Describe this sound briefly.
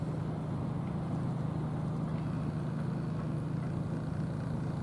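An engine running steadily with a low, unchanging drone.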